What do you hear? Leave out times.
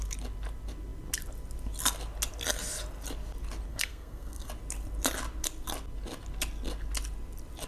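Close-miked eating of cheesy 2x spicy Buldak ramen noodles: steady chewing with many sharp, wet mouth clicks and smacks, and a few brief hissy slurps.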